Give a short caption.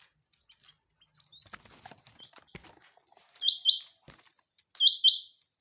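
A quail calling.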